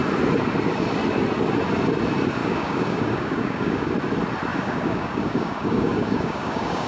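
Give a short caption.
Boeing 737's CFM56 turbofan engines running at taxi power as the airliner turns on the runway: a steady jet rumble and rush.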